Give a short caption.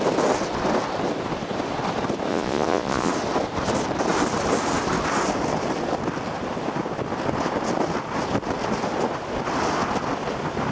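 Gusty wind buffeting the microphone over the steady rush of storm surf breaking on the shore, rising and falling in strength.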